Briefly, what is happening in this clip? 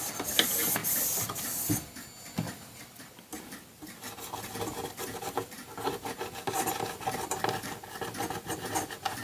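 Cotton pad soaked in rubbing alcohol scrubbing back and forth along the cutting-strip channel of a Silhouette cutting machine, working off the old strip's adhesive residue.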